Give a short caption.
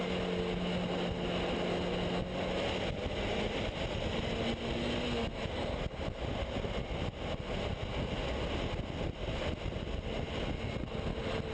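Mazda MX-5 2.0's four-cylinder exhaust, recorded at the tailpipe while driving: a steady low drone at cruise.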